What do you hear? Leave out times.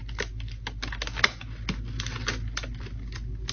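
Paper stickers being handled and pressed onto a journal page.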